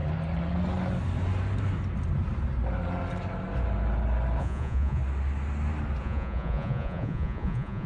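Car engine running under light throttle with tyre and road noise, heard from inside the cabin; the engine note shifts up and down as the car drives slowly in traffic.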